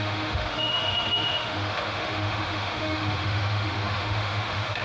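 Small screwdriver working a wire terminal screw on a starter panel's switch, over a steady background hum; a short high squeak about a second in and a single light click near the end.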